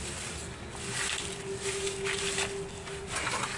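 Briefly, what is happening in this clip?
A black plastic garbage bag and debris being handled, giving a few short rustles and crackles over a faint steady hum.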